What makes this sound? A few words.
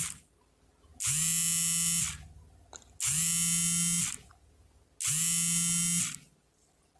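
vibration motor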